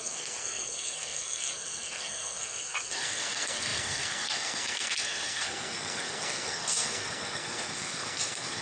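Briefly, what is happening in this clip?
Steady chirring of night insects such as crickets, with occasional short clicks and scrapes of stones being pressed and set into wet mortar.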